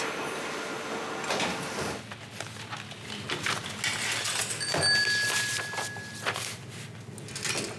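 Lift doors sliding shut over a steady hum, which ends about one and a half seconds in. Then a quiet room with scattered small clicks, and a thin high tone held for about a second and a half around the middle.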